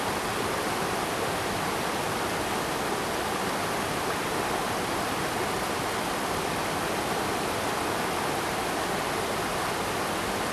五峰旗瀑布, 礁溪鄉大忠村, Yilan County - waterfall
Waterfalls and rivers
Zoom H2n MS+ XY
7 December 2016, 09:30